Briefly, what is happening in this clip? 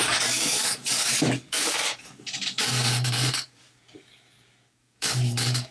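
A person breathing close to the microphone.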